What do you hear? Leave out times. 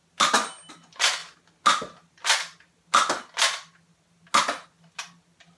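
Nerf Accustrike Quadrant, a spring-plunger dart blaster with a rotating four-dart barrel, being primed and fired over and over.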